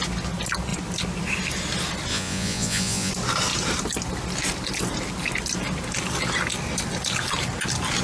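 Two people chewing and biting food close to the microphone: faint, scattered wet mouth clicks and smacks over a steady low hum.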